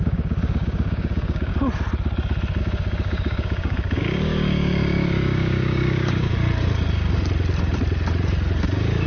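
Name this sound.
motorcycle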